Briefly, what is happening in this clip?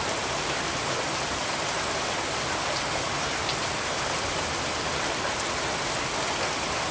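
Steady hiss of noise like falling rain.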